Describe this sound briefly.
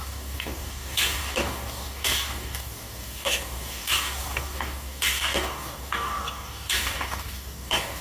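Metal utensil knocking and scraping against a metal cooking pot during stirring.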